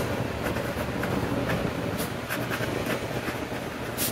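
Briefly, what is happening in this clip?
Fountain pen with a bent nib (Jinhao 82) scratching faintly across notebook paper in short strokes and pauses as words are written.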